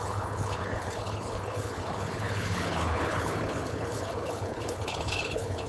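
Steady wind noise on the microphone of a moving bicycle, with a car passing right at the start and a second swell of traffic noise about halfway.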